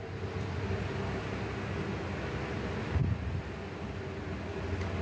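Steady mechanical hum with a low drone and a faint higher steady tone, with one soft knock about three seconds in.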